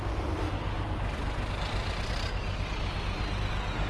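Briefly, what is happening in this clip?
Tractor engine running steadily while driving, heard from inside the cab.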